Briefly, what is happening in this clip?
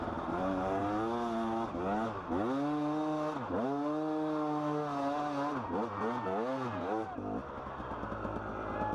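KTM EXC two-stroke enduro bike's engine revving hard and dropping back over and over as it pulls up a steep dirt hill climb.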